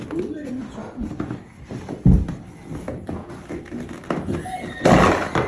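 A decorated cardboard Easter egg being handled and pulled open: scattered knocks and rustles, with a heavier thump about two seconds in and a louder rustling burst about five seconds in.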